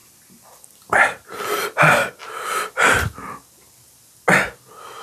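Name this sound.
breathing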